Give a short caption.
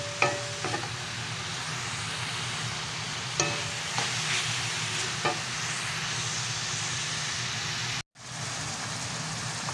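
Ground pork and tomato sizzling steadily in a hot metal pan while a spatula stirs and scrapes.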